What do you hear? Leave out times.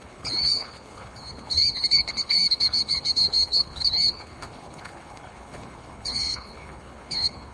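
A bird calling loudly and insistently in clear, high, ringing notes.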